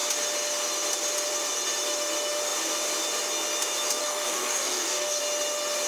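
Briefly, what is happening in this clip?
Four-spindle PCB CNC drilling and routing machine running: the steady high whine of its spindles over the continuous rush of the dust-extraction suction.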